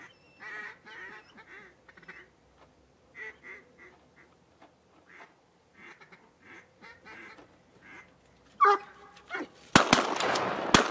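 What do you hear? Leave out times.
Runs of rapid mallard-type quacks, in quick series with pauses between them.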